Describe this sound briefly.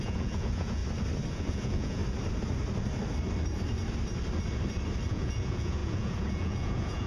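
Freight train of tank cars and covered hoppers rolling past at speed: the steady noise of steel wheels running on the rails, holding an even level throughout.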